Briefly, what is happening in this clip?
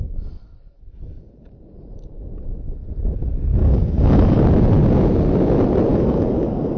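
Wind rushing over a body-worn action camera's microphone as a rope jumper swings on the rope.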